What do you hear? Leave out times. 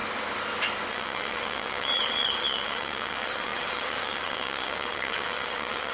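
Outdoor ambience of a steady hiss with a faint hum. Short, high bird chirps cut through it.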